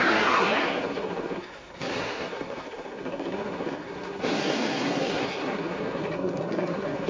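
Rapid machine-gun fire in long, sustained bursts, with a short break about one and a half seconds in. A brief warbling tone rises and falls twice near the start.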